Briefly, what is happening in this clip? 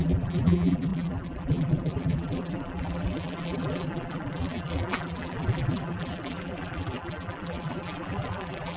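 Heavy rain pouring onto a gravel alley and its puddles, a steady hiss.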